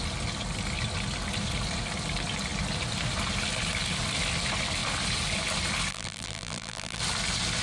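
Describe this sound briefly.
Ikan puput fish frying in hot oil: a steady sizzle.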